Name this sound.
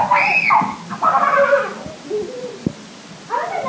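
child voice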